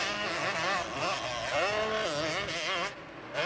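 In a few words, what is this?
motorcycle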